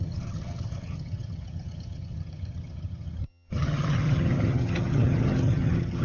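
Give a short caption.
V8 engine of a Toyota Land Cruiser FJ45 revving hard under load as it climbs a loose dirt bank.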